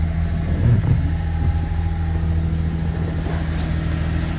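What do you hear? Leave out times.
Small gasoline engine of a Japanese kei dump mini truck running steadily.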